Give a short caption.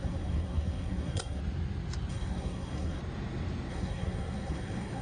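2001 Toyota Avalon's 3.0 V6 idling with a low, steady rumble; the engine has a slight misfire.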